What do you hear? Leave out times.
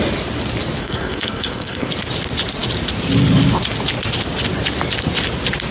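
Marmoset chewing and biting food close to the microphone: a run of small, quick clicks and crunches.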